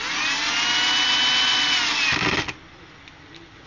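Electric screwdriver driving a screw into a circuit board. The motor spins up with a rising whine and runs steadily for about two seconds. It ends in a brief, loud rattle and then stops.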